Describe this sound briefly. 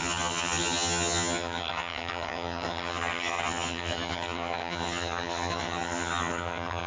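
A garbage-bin washing truck's engine running steadily while a hose sprays water into a metal bin, with several separate bursts of high hiss as the spray comes and goes.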